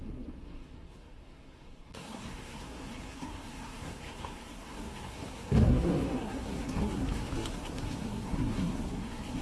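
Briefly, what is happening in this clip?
Heavy rain and hail falling in a thunderstorm.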